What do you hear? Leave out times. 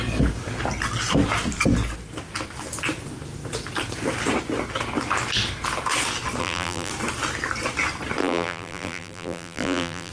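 Close-miked eating of a sauce-covered seafood boil: wet chewing, with irregular clicks and taps of food and fingers against glass bowls.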